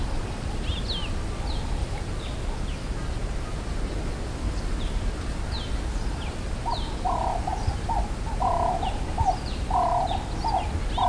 Lupane, Zimbabwe - morning sounds at CoCont...
...we are at CoCont (Cont's place) somewhere in the Lupane bushland... the road between Bulawayo and Vic Falls is near by and a passing car or bus is heard occasionally... Sunday morning...
Matabeleland North, Zimbabwe, 14 October 2018